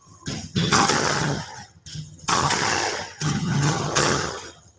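Squash ball being struck by rackets and hitting the court walls during a rally: several sharp thuds, each echoing briefly in the court.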